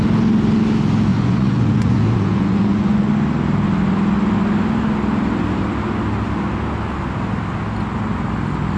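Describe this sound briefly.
A steady, engine-like low drone, such as a motor vehicle running, with its pitch drifting slightly up and down.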